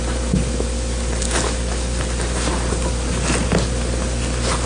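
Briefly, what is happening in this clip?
Black leather upholstery rustling as hands fold it back and smooth it down over a button-tufted chair back.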